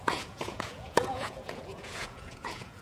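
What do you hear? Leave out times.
Tennis balls struck by rackets and bouncing on a clay court during rallies: sharp pops at irregular intervals, some close and loud, others distant, with voices talking faintly in the background.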